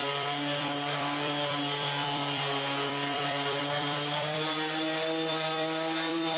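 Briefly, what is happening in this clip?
Electric orbital sander with a foam polishing pad running against a plastic headlight lens, buffing it with polishing compound: a steady motor whine that rises a step in pitch late on.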